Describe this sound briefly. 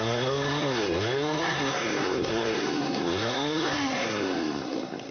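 Large two-stroke chainsaw cutting through the limbs of a felled teak tree, its engine note sagging and climbing back over and over as it works through the wood.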